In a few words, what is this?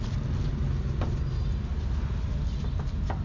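meat cleaver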